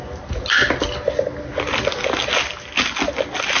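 Clear plastic packaging crinkling in the hands as small camera accessories are handled and unwrapped, with one sharp click under a second in followed by irregular small crackles.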